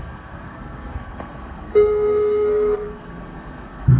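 Ringback tone of an outgoing phone call: one steady beep about a second long, the line ringing before the call is answered.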